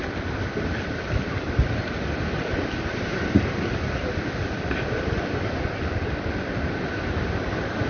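Steady outdoor background noise: a low, unsteady rumble with a faint steady high tone above it.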